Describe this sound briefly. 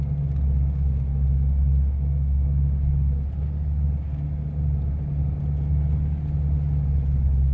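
A four-wheel-drive vehicle's engine running steadily at low speed, heard from inside the cab as it labours up a rough, bumpy dirt track, with occasional faint knocks and rattles from the bouncing vehicle.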